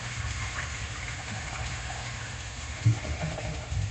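A newly installed one-piece dual-flush toilet flushing on its first test, water rushing steadily through the bowl and tank. A few low thumps sound about three seconds in and near the end.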